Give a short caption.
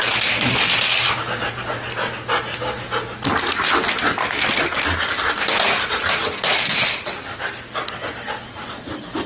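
A German shepherd panting while it noses and shoves a light tube-frame laundry cart on casters, the frame knocking and clattering in scattered short hits.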